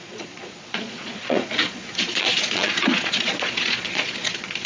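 Irregular light clinks, taps and scrapes of small objects being handled, starting about a second in.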